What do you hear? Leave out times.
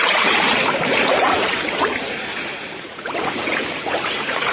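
Pond water sloshing and splashing around a person's legs as he wades through it.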